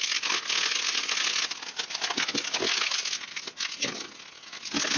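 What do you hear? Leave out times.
Paper banknotes rustling and crinkling as a stack of cash is handled and counted by hand.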